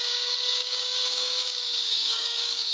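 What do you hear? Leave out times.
Angle grinder with a sanding disc running against a wooden knife handle, its whine sagging and recovering as it is pressed onto the wood.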